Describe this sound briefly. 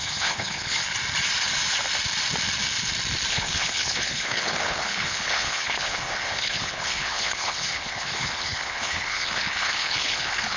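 Food frying in a small pan over a wood campfire, a loud steady sizzle thick with the crackle and pops of burning firewood.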